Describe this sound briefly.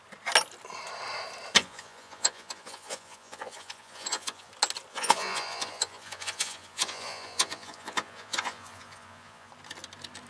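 Irregular metallic clinks and clicks of hand tools and a steel brake line being handled and fitted at a car's floor pan.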